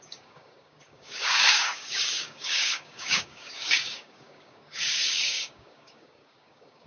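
Hand screwdriver driving a screw into a particleboard cabinet panel: a series of scratchy, rasping strokes, one per twist, with the last a longer one.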